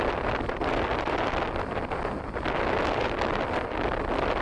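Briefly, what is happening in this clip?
Wind buffeting a cheap lavalier microphone on a Honda CB125R motorcycle at road speed, a dense rushing noise.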